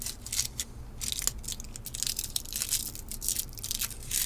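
Close-up crinkling and rustling in irregular bursts as a plastic parts bag and the stripped end of a network cable are handled.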